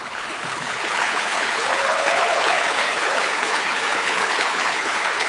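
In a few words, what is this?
audience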